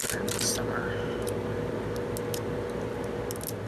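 Cosmetics packaging being handled and opened: a burst of sharp clicks and scraping in the first second, then a few light clicks near the end, over a faint steady hum.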